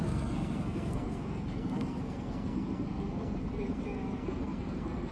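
Small outboard motor on an inflatable dinghy running steadily under way, with water washing past the hull.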